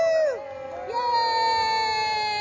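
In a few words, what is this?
crowd cheering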